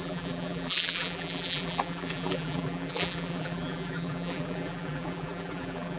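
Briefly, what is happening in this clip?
Steady, high-pitched chorus of insects, broken by a few short knocks.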